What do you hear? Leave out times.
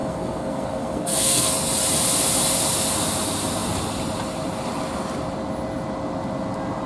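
ET4A DC electric multiple unit coming to a stop, with a steady whine and low rumble from the train.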